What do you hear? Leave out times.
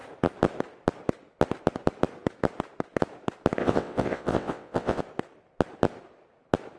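Consumer fireworks battery firing shot after shot.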